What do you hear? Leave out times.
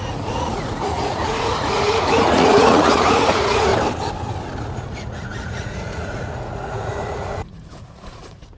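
Traxxas UDR RC truck's brushless motor whining, its pitch rising and falling again and again as the truck speeds up and slows.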